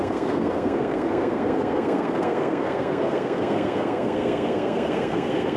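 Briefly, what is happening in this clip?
Wind buffeting the microphone: a steady rushing with no clear tone.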